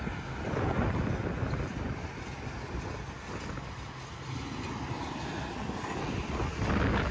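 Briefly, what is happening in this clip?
Interstate highway traffic passing close by.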